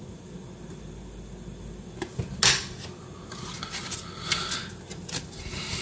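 Pokémon trading cards handled by hand: a sharp click about two and a half seconds in, then a quiet rustle and slide of cards as the next few are picked out of a cardboard box.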